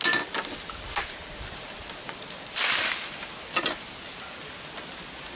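Light knocks and creaks of bamboo slats underfoot and in handling, in two short clusters near the start and about three and a half seconds in. About two and a half seconds in comes a short, louder rustling swish.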